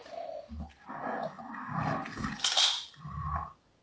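A person's wordless vocal sounds, uneven and breathy, with a couple of dull thumps and a sharp click about two-thirds of the way in.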